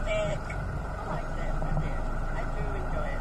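Steady low rumble with faint, brief voices in the background.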